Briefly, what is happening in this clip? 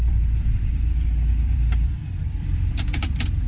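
John Deere tractor engine running steadily, heard from inside the cab while towing a grain cart.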